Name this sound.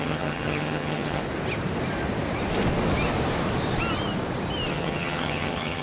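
surf and gulls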